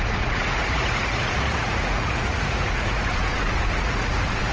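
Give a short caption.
Wind buffeting the microphone, with an uneven low rumble under a steady rushing hiss.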